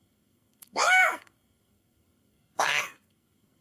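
A man imitating crazy screams with his voice: a short, high-pitched yelp that rises and falls about a second in, then a raspy, hissing screech near the end of the third second.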